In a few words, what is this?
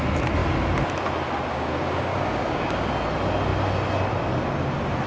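motorcade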